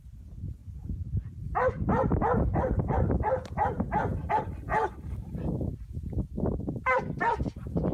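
A Hangin Tree Cowdog barking at yearling cattle it is gathering: a quick run of about ten sharp barks, roughly three a second, then three more near the end, over a steady low rumble.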